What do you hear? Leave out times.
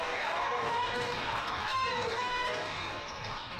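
Live gym sound of a basketball game: a basketball bouncing on a hardwood court, with untranscribed voices of players and spectators, all echoing in a large hall.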